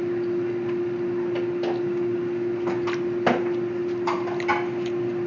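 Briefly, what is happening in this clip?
A steady low electrical hum, with a few scattered light clicks and crackly handling noises as crumb-coated eggplant sticks are picked up and dipped.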